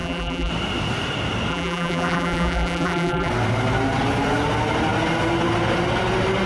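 Ahmedabad Metro three-car Hyundai Rotem electric train pulling out of the station. Its traction motors whine, several tones rising in pitch from about two and a half seconds in as it gathers speed, over a rumble that grows louder.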